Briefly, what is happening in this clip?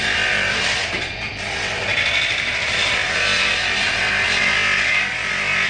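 Bench grinder motor running while a metal motorcycle mudguard is pressed against its spinning wheel, giving a harsh rubbing, grinding noise.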